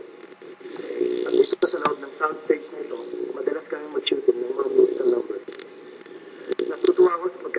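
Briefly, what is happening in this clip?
Speech from an old film soundtrack, thin and muffled, with scattered crackles and clicks.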